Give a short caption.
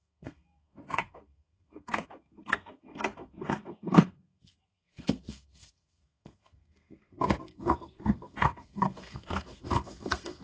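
Tailor's scissors cutting fabric: scattered short snips with silent gaps between.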